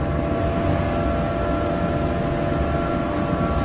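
Steady running noise heard inside the cab of a Class 20E electric locomotive under way with a heavy loaded train: a dense low rumble with several constant whining tones held over it.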